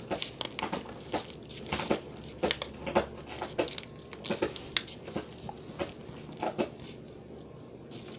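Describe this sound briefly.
A sheet of paper being folded and creased by hand into a paper airplane wing: irregular crinkling and rustling, with quick crackles as fingers press and run along the folds.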